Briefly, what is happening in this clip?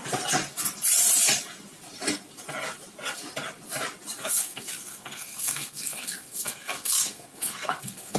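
Soft, intermittent rustling and scraping of crisp corn sticks being pressed and mixed with cream in a bowl.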